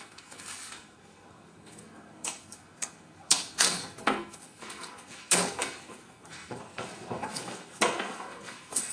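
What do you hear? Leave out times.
Detachable wheels being taken off a 12-foot aluminum rowboat: irregular metal knocks, clanks and scrapes.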